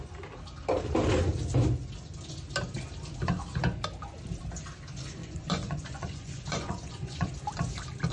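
Irregular light knocks and clinks of a spoon against a pot or bowl as custard ingredients are spooned in, over a low, even background noise.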